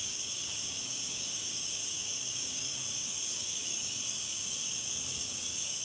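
Steady, high-pitched chorus of insects, unbroken and unchanging throughout.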